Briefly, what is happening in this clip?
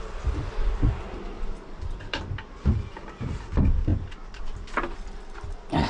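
Irregular wooden knocks and clatter of a wooden board being handled and set down.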